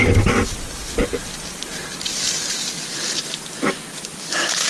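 Dry grass rustling and crackling underfoot, with a few sharp snaps about a second, four seconds and four and a half seconds in. A louder rumbling noise fills the first second.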